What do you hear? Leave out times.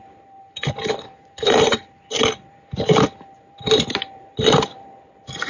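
Prospector's pick chopping and scraping into hard, gravelly mullock-heap soil.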